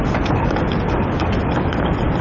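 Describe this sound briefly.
Model live-steam beam engine running with its flywheel turning: faint light clicking over a steady low hiss.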